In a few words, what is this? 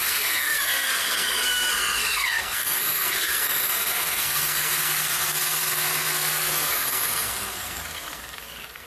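electric drill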